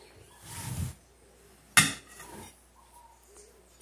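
A metal fork clinks once, sharply, against a glass plate about two seconds in, with a few fainter taps of cutlery on glass after it.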